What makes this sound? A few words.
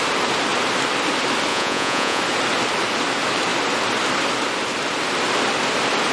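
rain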